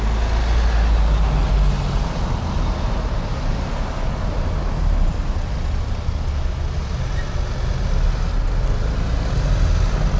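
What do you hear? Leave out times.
Street traffic.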